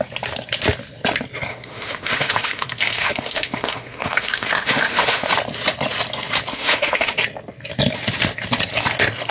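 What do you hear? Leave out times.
A dog eating wet slop of chicken, rice and cabbage from a clear plastic tub: a steady run of wet chewing and mouth noises, broken by a few brief pauses.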